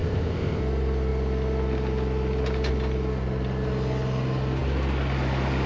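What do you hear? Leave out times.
Bobcat E20 mini excavator's diesel engine running steadily as it digs, with a higher whine that comes and goes as the hydraulics work.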